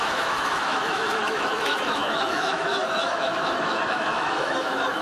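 Sitcom studio audience laughing: a long, steady wash of laughter from many people that begins to die away near the end.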